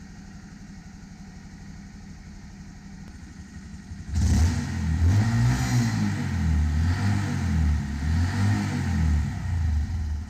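2019 Honda Monkey 125's single-cylinder four-stroke engine running through its stock exhaust, warm at idle. About four seconds in it is suddenly revved hard, its pitch rising and falling several times, then it drops back toward idle near the end.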